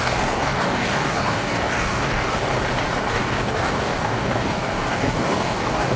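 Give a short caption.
Cabin noise of a Land Rover Discovery 3 driving slowly down a muddy, rutted track: a low steady engine hum under an even rushing noise of the tyres working through wet mud, with a few faint knocks.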